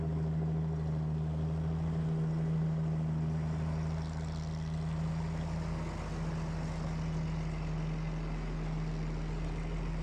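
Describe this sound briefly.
Heavy diesel truck engine idling steadily close by, a deep continuous hum, while other trucks and cars pass slowly.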